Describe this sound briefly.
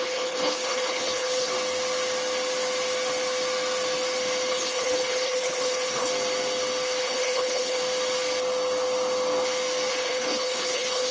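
A 14-gallon, 6 hp shop vac running steadily, with a small CNC router spindle milling a wooden board inside a closed enclosure. There is a constant hum under the rushing air.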